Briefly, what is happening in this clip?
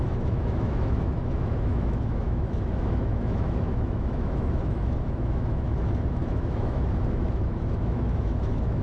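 Steady engine and road noise inside an HGV tractor unit's cab at motorway speed, with wind buffeting the lorry.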